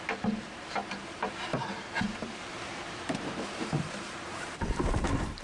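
A small wooden folding table being handled and moved, with a string of sharp wooden knocks and clatters. Near the end comes dense low thumping and rumbling close to the microphone.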